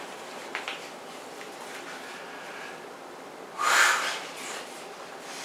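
A man's single sharp breath through the nose about three and a half seconds in, against low room noise, as a lifter sets up under a barbell. There is a faint click about half a second in.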